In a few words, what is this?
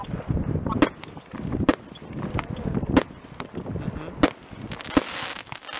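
fireworks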